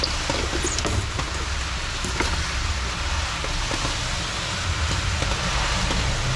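Coat-hanger wire rubbing and scraping as it is drawn through a rubber firewall grommet, with scattered light clicks and ticks over a steady low rumble. The taped cable slips off, so the wire pulls straight through on its own.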